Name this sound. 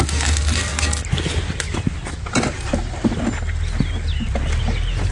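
fire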